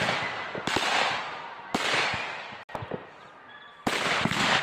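Fireworks display going off: dense crackling and popping with many sharp bangs, fresh bursts starting about once a second. It thins out briefly about three seconds in, then a new loud burst starts about four seconds in.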